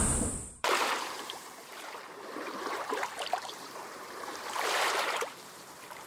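A steady high-pitched insect drone over the hall's ambience, fading out and cutting off within the first second. Then near silence with a few faint, soft swells of hiss.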